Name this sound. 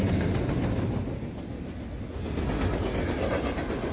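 train horn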